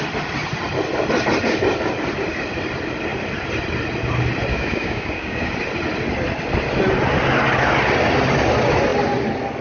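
Freight train hopper wagons rolling past at close range, with a steady rumble and bursts of clicking as the wheels cross rail joints. The rumble grows louder late on, then drops away shortly before the end.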